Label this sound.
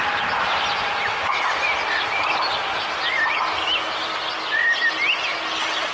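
train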